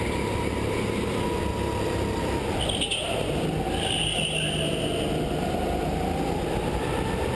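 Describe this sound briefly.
Go-kart motor heard from the driver's seat while lapping, its pitch slowly rising and falling as the kart speeds up and slows through the corners, with a few brief higher hisses.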